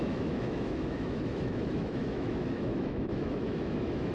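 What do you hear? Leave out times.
Archival recording of a Norfolk and Western steam-hauled passenger train arriving at a station.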